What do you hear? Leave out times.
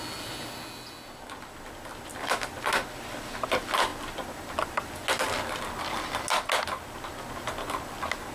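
Plastic ball clattering around the track of a circular cat track toy as kittens bat at it: an irregular run of sharp clacks and rattles.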